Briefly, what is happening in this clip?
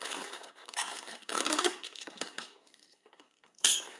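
White 260 latex modelling balloons rubbing, squeaking and crinkling as they are twisted and handled into bubbles. The sound is an irregular run of short scrapes and squeaks.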